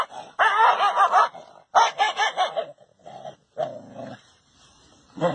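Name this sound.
dog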